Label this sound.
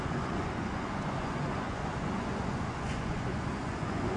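ambulance engine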